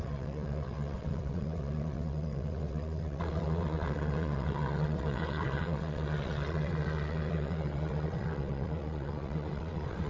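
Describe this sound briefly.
Light two-bladed police helicopter flying low overhead, its rotor and engine sounding loud and steady.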